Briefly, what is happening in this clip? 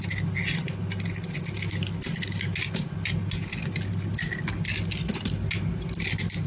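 A knife blade carving dry soap: crunchy crackling and scraping as chips and curls break off, in quick irregular clicks.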